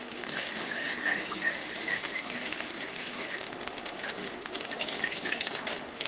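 Steel ladle stirring melting ghee around a steel karahi, with many light scrapes and clicks of metal against the pan over a steady low hum.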